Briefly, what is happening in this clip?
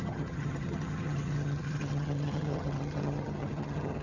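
Yamaha RD350's air-cooled two-stroke parallel-twin engine running steadily while riding.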